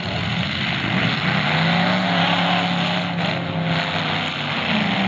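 Demolition derby cars' engines running hard under load, a steady loud drone that revs up and falls back near the end.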